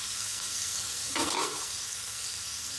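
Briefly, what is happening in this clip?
Grated carrots frying in hot ghee in an aluminium kadhai: a steady sizzle.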